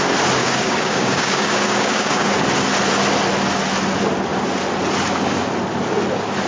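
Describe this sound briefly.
A small boat's motor running steadily under way, with water rushing past the hull and wind buffeting the microphone.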